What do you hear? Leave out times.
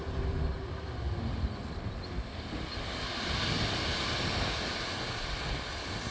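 Heavy diesel earthmoving machinery running at a steady engine note.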